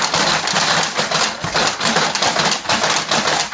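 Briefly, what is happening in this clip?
Plastic clattering and rattling of a baby's stationary activity jumper as the baby bounces in it.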